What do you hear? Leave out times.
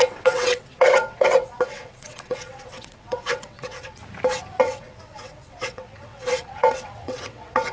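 A spoon scraping and knocking irregularly against a mixing bowl as a thick, wet bread-pudding mixture is scraped out and poured into a dish. Many of the knocks ring briefly.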